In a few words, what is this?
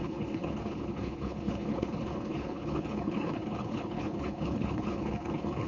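car engine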